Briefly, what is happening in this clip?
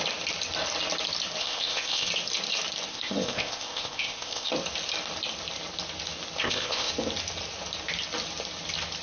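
Chira pitha balls deep-frying in hot oil in a kadai, the oil sizzling and crackling steadily, with a few sharp clicks of a metal spatula touching the pan.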